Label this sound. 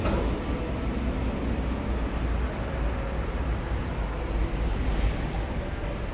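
road traffic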